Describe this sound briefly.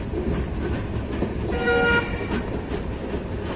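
Moving passenger train heard from inside a coach: the steady, low noise of the wheels running on the rails.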